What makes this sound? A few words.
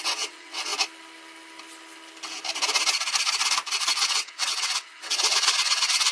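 hand saw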